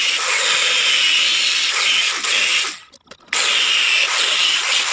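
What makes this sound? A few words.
angle grinder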